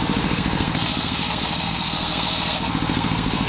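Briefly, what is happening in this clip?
Engine-driven table circular saw running steadily while waru (sea hibiscus) wood is fed through the blade.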